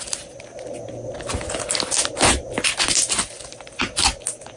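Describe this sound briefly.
Hands kneading and squeezing glossy slime: irregular sticky crackles, snaps and pops as the slime is pressed and pulled apart.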